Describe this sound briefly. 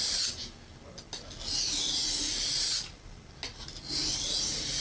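A steel knife blade being stroked along a wet 400-grit water stone, a faint scraping. First come a few long, slow strokes.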